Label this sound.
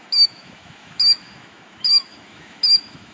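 killdeer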